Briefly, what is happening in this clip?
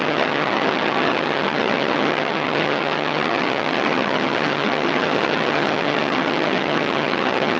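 Ocean surf on a beach: a steady, even rush of breaking waves, with no single wave standing out.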